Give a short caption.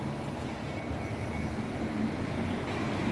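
City street traffic at a bus stop.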